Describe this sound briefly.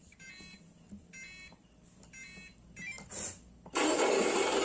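RC truck engine sound module playing a simulated truck engine through its small speaker. A few clicks and taps come first.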